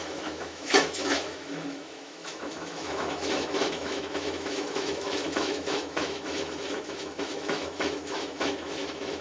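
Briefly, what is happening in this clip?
Elevator machinery humming steadily while the car travels.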